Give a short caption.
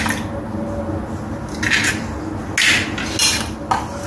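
Metal spoon clinking against a glass bowl while stirring an egg into mashed banana.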